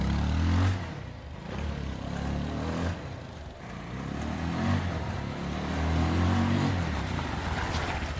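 Bajaj Pulsar 220 motorcycle's single-cylinder engine running as the bike is ridden, its revs climbing and dropping several times as the rider works the throttle.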